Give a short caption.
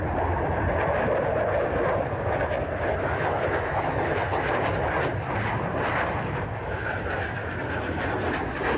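Blue Angels F/A-18 Super Hornet jet flying past with a loud, steady rush of jet engine noise, its pitch slowly dropping as the jet draws away.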